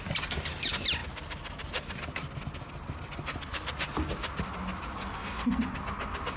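Small Shih-Tzu cross shifting about on a towel in a lap, with fabric rustling and light scratches and clicks, and a short double sound from the dog just before six seconds in.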